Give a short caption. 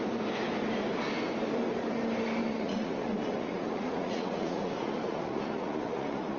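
London Underground 1972 tube stock train running into a deep-level station platform and slowing.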